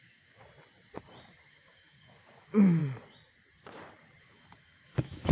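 Steady high-pitched chirring of insects, typical of crickets, with a few soft ticks. About two and a half seconds in comes one short, loud, low call that falls in pitch.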